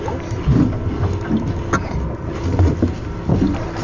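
A small fishing panga on the water: irregular knocks and slaps of water against the hull, wind on the microphone, and a steady low hum underneath.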